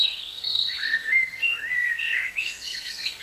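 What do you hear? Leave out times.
Several wild birds chirping and singing at once, a dense chorus of quick, high chirps and warbles that swells and fades.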